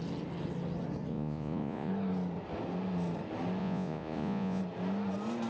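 Off-road 4x4 engine running at a steady drone, then from about a second in revved in quick repeated blips, rising and falling about every half second, as a short-wheelbase Mitsubishi Pajero pulls away through mud.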